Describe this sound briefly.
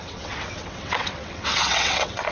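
Metal spatula scraping and clinking against a steel plate as a soft dough of mashed sweet potato and flour is worked and pressed out. It comes as many short clicks and knocks.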